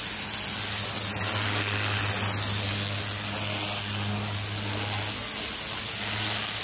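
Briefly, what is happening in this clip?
Promac M36 pressure washer's high-pressure jet hissing steadily onto concrete, with a steady low hum from the machine underneath; the pressure is turned down to about 150 bar.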